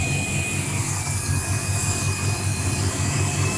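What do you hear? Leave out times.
Luxor WM 1042 front-loading washing machine on its 1000 rpm spin with an unbalanced load.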